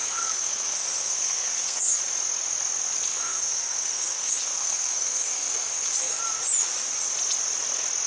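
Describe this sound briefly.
Rainforest morning ambience: a steady high insect drone.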